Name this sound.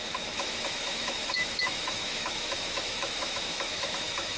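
turn signal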